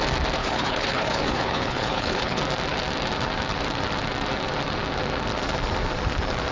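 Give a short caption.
Falcon 9 rocket's nine Merlin 1D first-stage engines during ascent: a steady rushing rumble that grows fainter and duller as the rocket climbs away.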